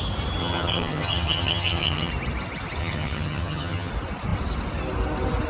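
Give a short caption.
Small birds chirping.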